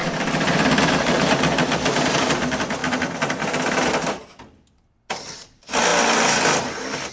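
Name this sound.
shop vacuum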